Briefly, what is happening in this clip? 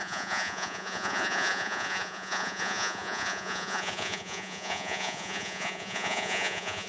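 Backhoe loader's engine running steadily under hydraulic load while a Dipperfox SC600 stump crusher attachment grinds, scrapes and cracks through a tree stump.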